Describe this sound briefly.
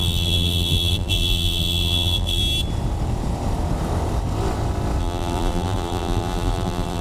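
Motorcycle running at road speed, its engine under heavy wind rush on the microphone.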